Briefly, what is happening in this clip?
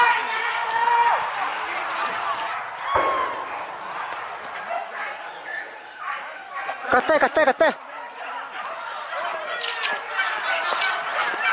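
Hunting dogs barking and yelping, with people calling out over them.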